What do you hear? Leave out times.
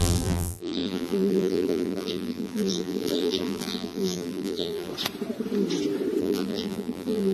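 Domestic fancy pigeons cooing continuously in overlapping low, wavering calls, with scattered sharp clicks.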